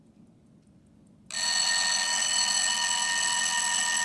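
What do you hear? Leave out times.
Antique 24-hour alarm clock going off at its set time.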